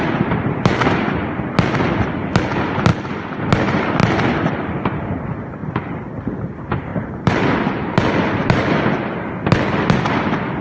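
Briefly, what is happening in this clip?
Aerial fireworks going off in a long volley.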